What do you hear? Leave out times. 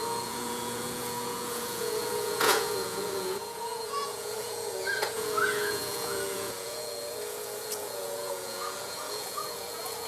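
Bissell PowerForce Compact upright vacuum running steadily, its motor whine wavering and dipping in pitch as it is pushed back and forth over a rug. Sharp clicks now and then as dirt and bits of cereal are sucked up.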